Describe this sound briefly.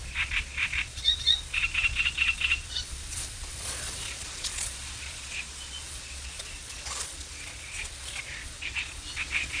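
Frogs calling from the reeds in repeated bursts of rapid croaking pulses, over a low, steady wind rumble on the microphone.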